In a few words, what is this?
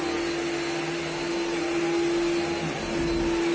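vacuum cleaner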